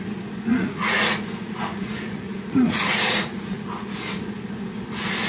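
A man's hard breathing while exercising: three loud puffs of breath about two seconds apart, with the strain of burpees, over a steady low hum.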